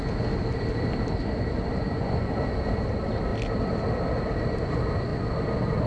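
Steady mechanical drone with a dense low rumble and a few steady high tones, like machinery running without change. A faint click comes about three and a half seconds in.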